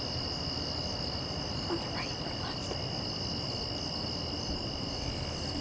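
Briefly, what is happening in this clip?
Crickets and other insects trilling steadily in a high-pitched chorus.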